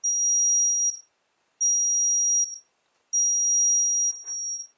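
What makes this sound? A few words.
reversing beeper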